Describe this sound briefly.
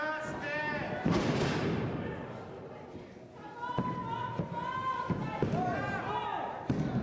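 Wrestlers' bodies hitting a wrestling ring mat: a few thuds.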